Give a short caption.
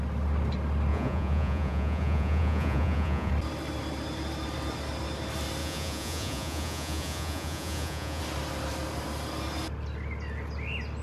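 Narrowboat's diesel engine running steadily at low revs, a constant low hum that shifts abruptly in tone a few times.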